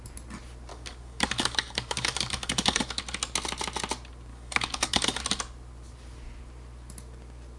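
Typing on a computer keyboard: a run of quick keystrokes lasting about three seconds, a short pause, then a second shorter run, followed by a single click near the end.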